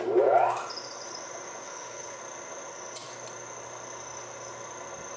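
Singer 16-188 industrial sewing machine's original electric motor starting up with a rising whine in the first second. The machine then runs steadily at speed with a constant high whine, stitching through three layers of denim.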